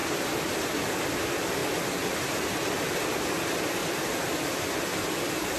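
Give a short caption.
Heavy rain pouring down steadily onto a street, an even, unbroken rush.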